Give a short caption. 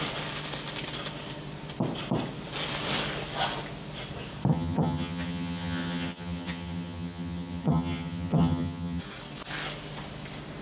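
Chest percussion.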